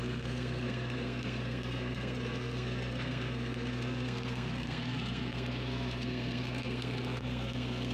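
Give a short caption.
Shielded metal arc (stick) welding: the electrode's arc crackling steadily as a fillet weld is run. A steady low hum runs underneath.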